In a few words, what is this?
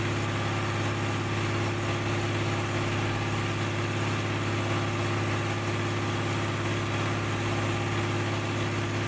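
diesel engine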